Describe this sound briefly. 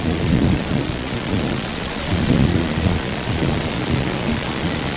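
Steady rain falling during a thunderstorm, with several rolls of thunder rumbling in and out.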